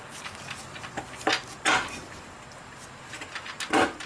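Cast aluminium rear cover of an F4A42 automatic transaxle being set on the case and pressed down to seat it, knocking metal on metal: a faint knock about one and a half seconds in, then a louder knock at about two seconds and another near the end.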